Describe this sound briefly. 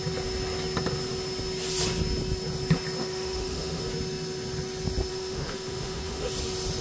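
All My Bees bee vacuum running with a steady hum, drawing bees out of a cavity through its corrugated hose.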